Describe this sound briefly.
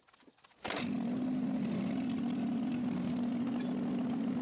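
1966 Citroën DS ID19's four-cylinder engine running at a steady idle.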